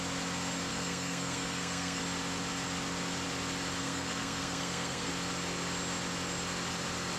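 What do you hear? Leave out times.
A Detroit Diesel 4-53T, a turbocharged four-cylinder two-stroke diesel, running loud and steady on an engine dynamometer during a test run on diesel fuel with water-methanol injection. A faint high whine rides on top and climbs slowly in pitch.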